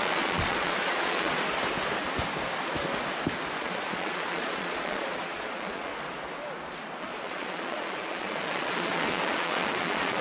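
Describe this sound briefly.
Surf from small waves breaking on the shore: a steady hiss that slowly swells and eases.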